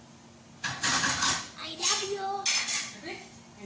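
Dishes and metal cookware clattering as they are handled at a kitchen counter, starting about a second in with a run of sharp clinks and knocks over the next two to three seconds.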